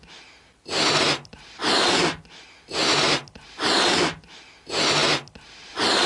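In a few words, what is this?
breathing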